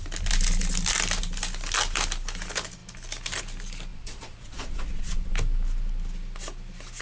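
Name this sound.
card pack wrapper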